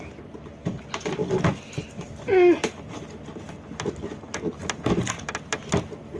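Scattered taps and clicks of small objects handled on a tabletop, with one short child's vocal sound falling in pitch about two and a half seconds in.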